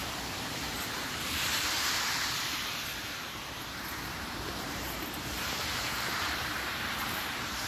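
Cars passing on a slushy, snow-covered road, their tyres hissing through the wet slush: one swell about one and a half seconds in and a longer one from about five and a half seconds in.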